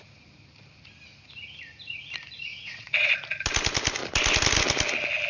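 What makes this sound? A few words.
gunfire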